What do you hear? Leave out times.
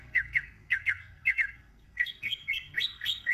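Caged male cucak ijo (greater green leafbird) singing loud, harsh, rapid-fire 'tembakan' phrases.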